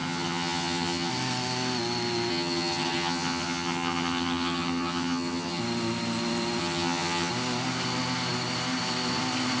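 The small 48.6 cc petrol engine of a CY50 mini rotary tiller running steadily under load while its six tilling blades work through unloosened soil.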